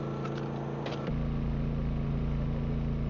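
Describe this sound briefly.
A small engine hums steadily.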